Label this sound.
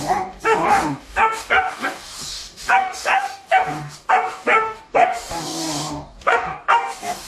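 dog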